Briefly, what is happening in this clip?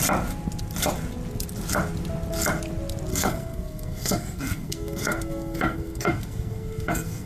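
Chef's knife chopping bell pepper strips on an end-grain wooden cutting board.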